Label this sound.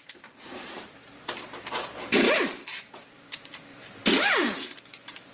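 impact wrench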